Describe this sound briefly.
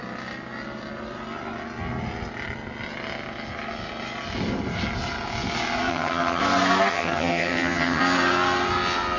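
Desert Aircraft DA170 170 cc twin-cylinder two-stroke petrol engine and propeller of a 40% scale Yak 55 model aerobatic plane in flight.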